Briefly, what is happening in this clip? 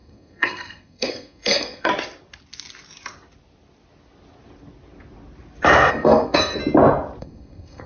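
A spoon-spatula scraping thick batter out of a glass mixing bowl, in runs of short scraping and clinking strokes against the glass with pauses between.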